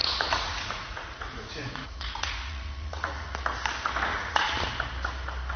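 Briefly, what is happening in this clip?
Table tennis rallies: the plastic ball clicking sharply off rubber paddles and bouncing on the table in quick repeated hits, with voices in the hall.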